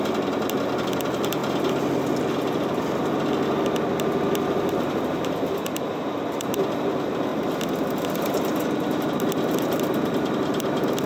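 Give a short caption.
City bus driving along the road, heard from inside the cabin.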